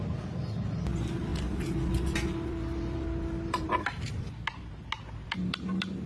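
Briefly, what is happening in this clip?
Knife chopping peeled green bananas on a wooden cutting board.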